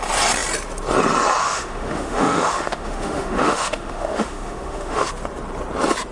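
Metal ladle scraping thick frost off the inside walls of a freezer: a series of scraping strokes, about one a second, after a short sharp click at the very start.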